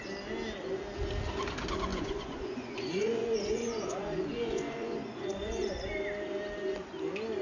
Fortress of Kusquam/Qusquam, Gonder, Ethiopia - Lone man singing at Qusquam in Gondar, Ethiopia
In this noisy recording, we find a lone man singing to himself outside the Church of St. Mary, which lies within the Qusquam fortress complex in Gondar, Ethiopia.
North Gonder, አማራ ክልል, ኢ.ፌ.ዲ.ሪ., 8 February